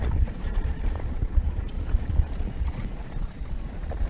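Wind buffeting the microphone of a bike-mounted camera on a mountain-bike descent, an uneven rumble, with scattered clicks and rattles from the bike over rough ground.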